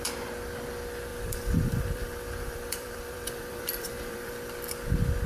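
Small metal ticks as steel tweezers probe a lock cylinder's housing and pins, about five scattered clicks, with low handling bumps around one and a half seconds in and a louder cluster near the end, over a steady faint hum.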